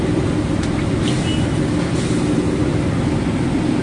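Commercial gas wok burner running with a steady, loud low roar, with a few faint clinks in the wok.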